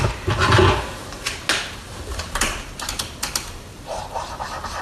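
Felt-tip marker tapping and drawing short strokes on chart paper: a scatter of light, irregular clicks, then a soft scratchy squeak of the tip moving over the paper near the end.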